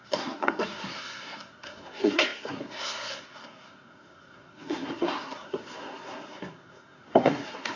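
Card sheet and plastic tray being handled during soaking in thinned silicone: the card rustling, a brush rubbing over it and the tray knocking. The sounds come in several short bursts, with the sharpest knocks about two and seven seconds in.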